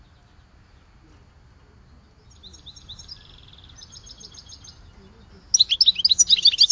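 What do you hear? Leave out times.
A songbird singing in phrases of fast twittering trills.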